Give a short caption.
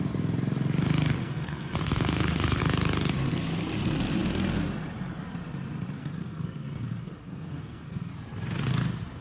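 Small go-kart engine running as the kart is driven about, its level rising and falling as it pulls away and comes back, with a steady thin high whine over it.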